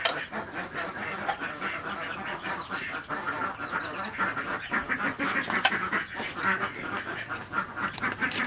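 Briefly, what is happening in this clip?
Close-up eating sounds.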